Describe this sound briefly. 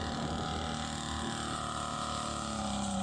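Mud-bog SUV's engine held at high revs while its wheels churn through deep mud.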